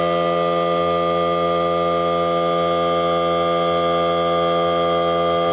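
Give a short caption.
Greenworks 40 V cordless air compressor running steadily with a pitched motor hum.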